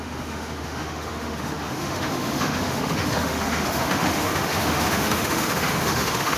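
Miniature-railway diesel locomotive in steam outline running as it draws its train past, growing louder as it comes close, with the carriage wheels clicking over the rail joints.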